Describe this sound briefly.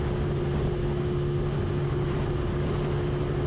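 Motorcycle engine running at a steady cruising speed, holding one pitch with no gear changes, under a constant rush of wind and road noise.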